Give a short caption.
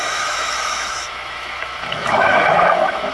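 Scuba diver breathing through a regulator underwater.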